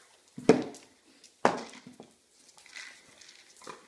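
Kong Wobbler, a hard plastic food-dispensing toy, being nosed over by a dog and knocking against a tile floor and door frame: two sharp clunks about a second apart, then softer rattling and a lighter knock near the end.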